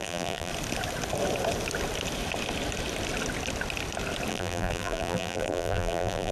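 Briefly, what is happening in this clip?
Muffled underwater water noise heard through a submerged camera housing.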